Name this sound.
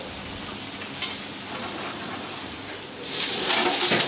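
frying food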